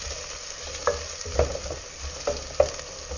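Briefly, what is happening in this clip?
Diced onion sizzling in hot oil and rendered fat in a pot, stirred with a wooden spoon.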